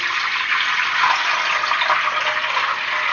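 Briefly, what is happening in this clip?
Water being poured steadily from a plastic pitcher into the clear bowl of a party drink fountain, a continuous splashing pour.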